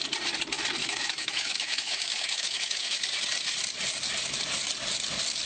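Rice grains puffing into muri in hot sand in a clay pot: a dense, steady crackle of popping grains and rattling sand as they are stirred with a bundle of sticks.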